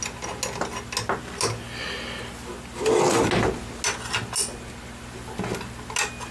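Steel open-end wrenches clicking and scraping on a brass compression nut and fitting as the nut is tightened down on copper tubing, squeezing the ferrule onto the tube. Scattered light metal clicks, with a louder, longer stretch of rubbing noise about three seconds in.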